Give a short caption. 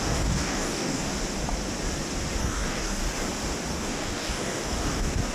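Small sea waves washing up and draining back on a sandy beach, a steady rush of surf.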